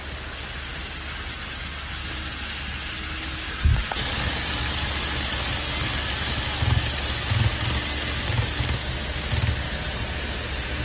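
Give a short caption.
Model trains running on the layout track: a steady hiss of small wheels rolling on rails.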